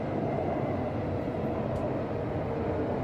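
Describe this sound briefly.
Taipei Metro C371 train's IGBT-VVVF traction inverter and motors whining over steady wheel-and-rail rumble. The whine falls in pitch in two stages as the train brakes into a station, and the overall noise eases slowly.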